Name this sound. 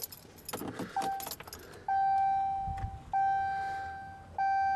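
car chime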